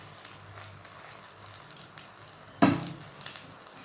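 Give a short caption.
Egg and roti frying in oil in a hot pan, with faint sizzling and scattered crackles.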